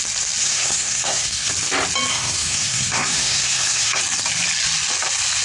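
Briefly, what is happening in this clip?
Chopped onions frying in hot sesame oil in a kadai, a steady sizzle, while a spoon stirs them and knocks against the pan in scattered sharp clicks. This is the tempering stage of South Indian cooking, with mustard seeds and dried red chillies in the oil.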